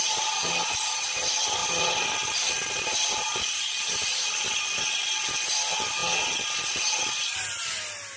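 Red corded electric drill running steadily under load with a long bit boring into a steel tank through a welded pipe fitting. Near the end the trigger is released and the motor whines down.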